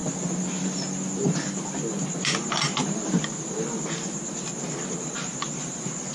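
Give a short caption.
Irregular metallic clicks and knocks of SKS rifle parts being handled and fitted together during reassembly, with a steady high-pitched whine underneath.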